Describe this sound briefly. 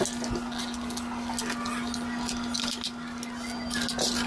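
Blue PVC heat-shrink wrap on an 18650 lithium-ion battery pack being slit with a utility knife and pulled off, crinkling and crackling in quick irregular clicks over a steady low hum.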